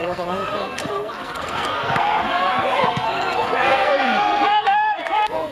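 Many overlapping voices shouting and calling at once, a mix of players and spectators. It grows louder about one and a half seconds in.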